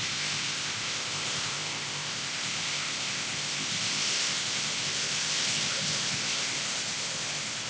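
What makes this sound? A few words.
rain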